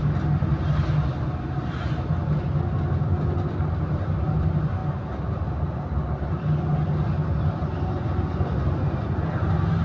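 Engine of the vehicle carrying the camera running steadily at cruising speed, with a low hum and road and wind noise.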